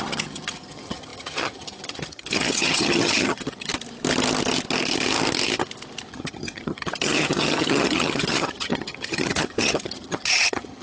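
Thin metal foil being folded, crinkled and rubbed flat against a workbench, in several rough scraping bursts of a second or two, with a few light clicks between them.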